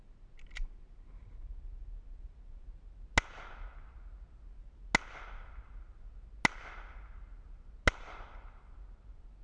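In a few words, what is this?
pistol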